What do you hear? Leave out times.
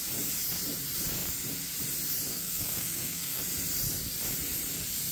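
Compressed-air gravity-feed spray gun hissing steadily while spraying primer onto a car panel.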